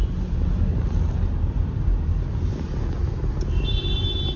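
Steady low road and drive rumble inside the cabin of a moving BMW X3. A short high-pitched tone sounds briefly about three and a half seconds in.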